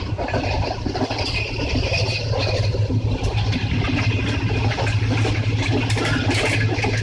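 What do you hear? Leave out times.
Passenger train running, heard from inside the carriage: a loud, steady rumble with rattling.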